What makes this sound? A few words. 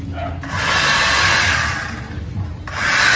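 reciprocating saw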